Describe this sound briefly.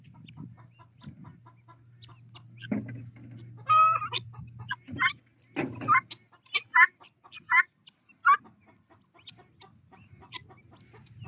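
A flock of poultry, a rooster with guinea fowl, calling throughout: many short, repeated clucks and chattering calls, with a couple of longer, steady-pitched calls.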